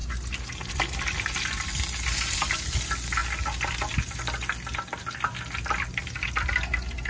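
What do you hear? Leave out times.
Breaded chicken strips deep-frying in a pot of hot oil: a steady sizzling hiss with dense crackling.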